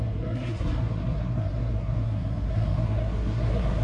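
Diesel engine of a wheeled excavator running close by: a steady low rumble with a steady whine above it.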